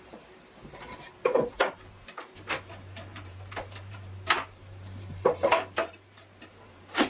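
Wooden jaw of a quick-release woodworking vise worked by hand, giving about half a dozen sharp knocks and clicks as the jaw is moved and the mechanism engages, with a few brief high-pitched tones between them.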